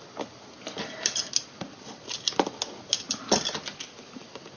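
Strips of double-sided tape and cardstock being handled and pressed down by fingers: a scattered run of short, crisp clicks and crackles, loudest about three and a half seconds in.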